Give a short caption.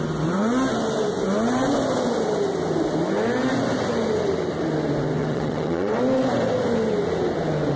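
2015 Polaris Rush AXYS 800 Pro-X snowmobile's 800 two-stroke twin engine on its first run: idling.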